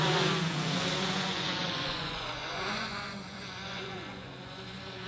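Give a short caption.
A quadcopter's electric motors and propellers buzzing and whining in flight, the pitch rising and falling as the throttle changes.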